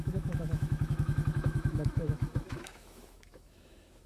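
Motorcycle engine idling with an even, rapid beat of firing pulses that stops about three seconds in.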